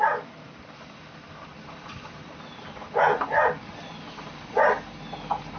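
A dog barking, five short barks in all, mostly in quick pairs: two at the start, two about three seconds in, and one near the end.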